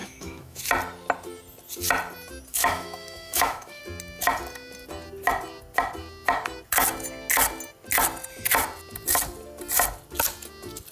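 Chef's knife dicing vegetables (king oyster mushroom and carrot) on a wooden cutting board. The blade knocks sharply and regularly against the board, a little under two strokes a second, starting about a second in.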